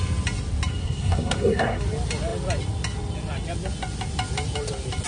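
Steel spatula chopping and scraping an omelette's masala mixture on a large flat steel griddle: sharp metal clicks and scrapes at irregular intervals over a low sizzle.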